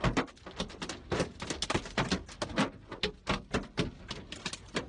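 Hailstones pelting a car's roof and windshield, heard from inside the cabin: a dense, irregular drumming of sharp knocks, several a second. The hail is heavy enough to crack the windshield and total the car.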